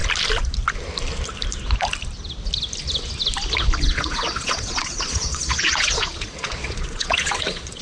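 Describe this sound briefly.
Kayak paddling: water dripping and trickling off the paddle blades with light clicks and knocks.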